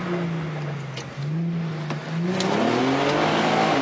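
Car engine under way: its note eases down, dips suddenly about a second in, then rises steadily as the car accelerates and levels off near the end.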